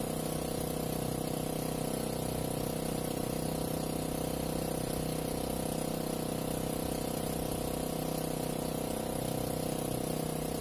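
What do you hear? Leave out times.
Outrigger fishing boat's engine running steadily at an even, unchanging speed.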